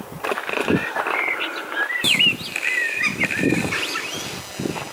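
Small birds chirping and whistling, with rising and falling calls clustered about two and a half seconds in, over the low thumps and rustle of someone walking.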